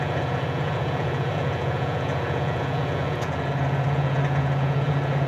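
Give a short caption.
Microwave oven running: a steady electrical hum with a low buzz.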